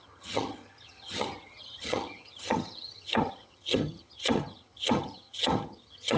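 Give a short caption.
A hatchet striking firewood.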